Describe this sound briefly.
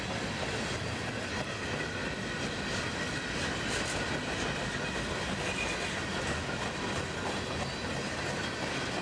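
Mixed freight cars of a long train rolling past at close range, a steady rumble and clatter of steel wheels over the rails, with faint high steady tones running through it.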